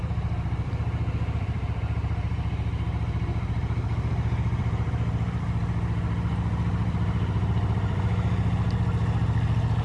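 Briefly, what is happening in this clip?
Narrowboat engine running steadily with a fast, even chugging beat as the boat motors past close by, growing a little louder as it draws level.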